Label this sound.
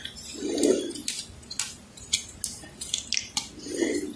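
Lego bricks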